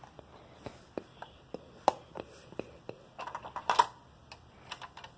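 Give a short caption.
Light, irregular plastic clicks and taps as fingers handle pieces of a Lego model.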